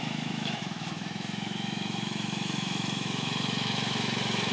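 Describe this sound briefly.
Small engine of a walk-behind tractor converted into a ride-on minitractor, running as the machine drives about.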